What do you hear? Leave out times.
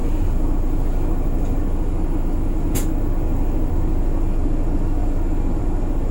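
Interior of a city route bus running: a steady engine and drive rumble heard from inside the cabin.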